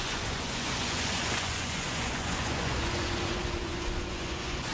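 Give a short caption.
Steady hiss of rain and car tyres on a wet road, with the low hum of passing car engines underneath.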